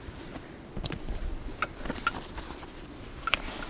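Hidden Woodsman M44 canvas haversack being unbuckled and opened by hand: a sharp click from the plastic side-release buckle about a second in, then a few lighter ticks over soft canvas rustling.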